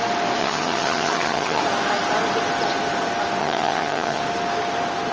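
Fast water rushing through the concrete outflow channel of a small hydropower plant, a steady noisy rush with a thin steady hum running through it. It fades slightly near the end.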